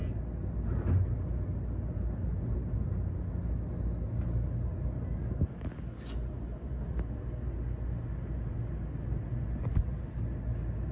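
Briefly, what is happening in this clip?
Steady low hum and rumble inside the cab of an electric train standing at the platform.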